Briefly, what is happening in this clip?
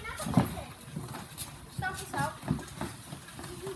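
Children squealing and laughing in short high-pitched bursts while playing on a trampoline.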